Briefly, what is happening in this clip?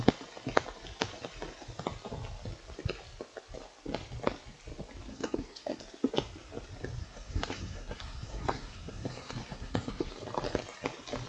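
Footsteps crunching and scuffing down a wet stepped trail, in an uneven run of taps, with raindrops tapping on an umbrella close by.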